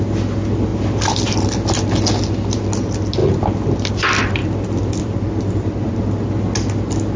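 Handling noise of a wristwatch with a metal bracelet being turned in the hand: faint scattered clicks and rustles, the loudest a sharp click about halfway through, over a steady low hum.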